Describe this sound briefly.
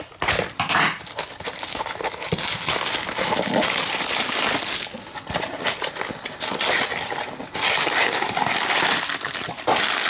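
A Funko Mystery Minis blind box and its packaging being torn open and crumpled by hand.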